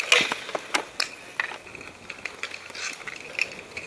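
Hockey sticks and ball clacking on asphalt in a street hockey game: one sharp clack about a third of a second in, then scattered lighter clicks and taps.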